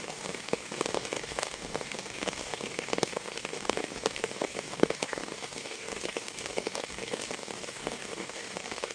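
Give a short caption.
Steady rain falling on a hard surface, with many separate drop hits heard through the hiss.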